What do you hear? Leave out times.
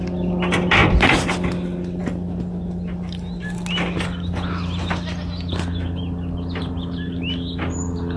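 Nigerian Dwarf goats bleating.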